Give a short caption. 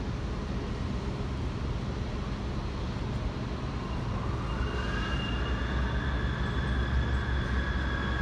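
Remote-controlled slope mower's engine running steadily with a low hum as it cuts grass on a slope.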